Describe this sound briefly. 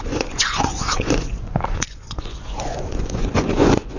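Crushed ice being bitten and chewed right at a close microphone: a dense, continuous run of crisp crunches.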